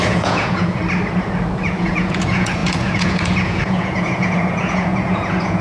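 Air rifle shooting: two sharp cracks about half a second apart right at the start, then a scatter of light clicks a couple of seconds later, over a steady low hum.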